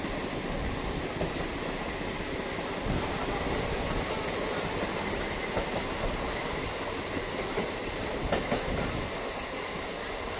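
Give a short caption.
Running noise of an electric suburban local train (EMU) heard from its open doorway.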